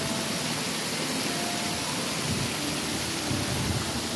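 Water falling like rain onto wet paving, a steady even hiss and patter.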